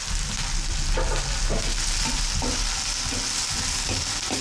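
Chopped tomatoes and onions sizzling in hot oil in a nonstick frying pan, stirred with a wooden spatula that knocks and scrapes against the pan every half second or so.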